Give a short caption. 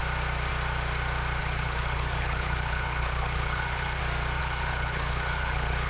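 Small single-cylinder petrol engine of a hydraulic log splitter running steadily at a constant speed.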